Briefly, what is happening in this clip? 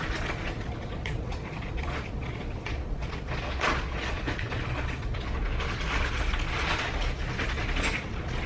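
Small clear plastic bags crinkling and rustling as hands handle and open them.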